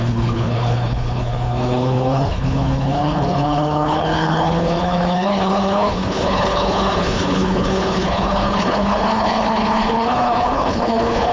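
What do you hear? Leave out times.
Turbocharged 4G15 four-cylinder engine of a Mitsubishi Colt Ralliart race car at race pace, heard from inside the cabin. The engine note falls as the car brakes and shifts down.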